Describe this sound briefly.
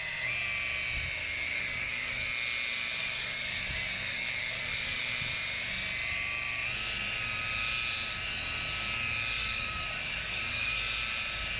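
DeWalt rotary polisher with a wool pad running steadily against a car door panel, buffing out 1500-grit wet-sanding marks.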